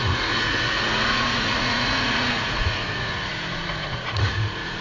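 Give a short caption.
Off-road vehicle engine running steadily while riding, heard from on board.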